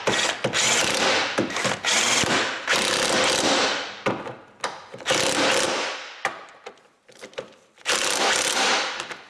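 Pneumatic air ratchet running in about five bursts of a second or two with short pauses, spinning the ball joint nuts down on the control arm.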